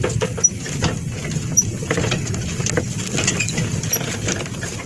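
Horse-drawn cart moving along behind a walking draft mare: irregular knocks, clicks and rattles from the cart and its wooden shafts over a low steady rumble.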